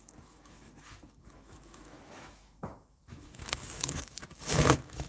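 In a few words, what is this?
packaging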